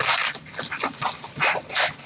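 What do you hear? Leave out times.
Foil wrapper of a hockey card pack crinkling as it is torn open, with cards being handled.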